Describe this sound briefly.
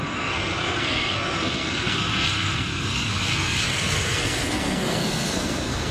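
Twin-engine jet airliner on final approach to land, passing low directly overhead.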